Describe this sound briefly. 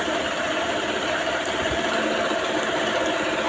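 Sliced onions and garlic frying in hot oil in a pan, a steady sizzle.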